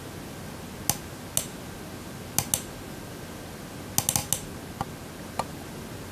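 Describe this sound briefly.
Computer mouse buttons clicking. Single clicks come at uneven intervals.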